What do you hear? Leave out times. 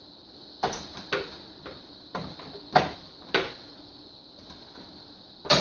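The plastic top cover of an XYZprinting Da Vinci 1.0A 3D printer being worked loose by hand, giving about eight sharp, irregularly spaced clicks and knocks.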